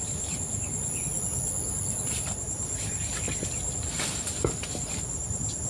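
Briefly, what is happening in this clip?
Insects chirring steadily in two high-pitched tones.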